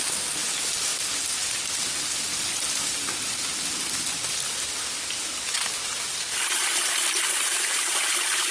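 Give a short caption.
Steady rushing hiss of running water outdoors.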